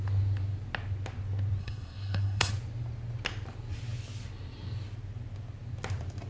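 Scattered sharp clicks and taps of fingers working at the edge of an iPad 4's shattered touchscreen glass as it is lifted from the frame. The sharpest click comes about two seconds in, and a brief soft scrape about three and a half seconds in, over a steady low hum.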